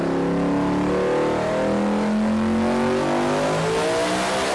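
Twin-turbocharged Ford GT 5.4-litre V8 making a pull on a chassis dynamometer, the revs climbing steadily under load.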